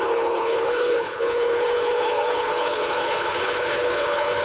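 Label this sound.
train whistle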